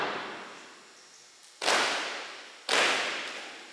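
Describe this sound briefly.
Sharp drill strikes made in unison by a drill team, ringing in a gymnasium.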